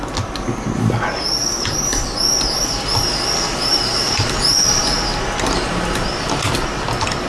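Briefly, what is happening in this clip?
A small bird chirping faintly.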